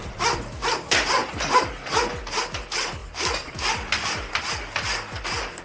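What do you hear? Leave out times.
Electrical wires being pushed by hand into a plastic conduit.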